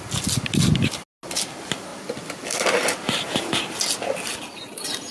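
Plastic spatula scraping and clicking against a cracked concrete floor as resin mortar is worked into the broken patch, in a run of short irregular scrapes. Birds chirp faintly near the end.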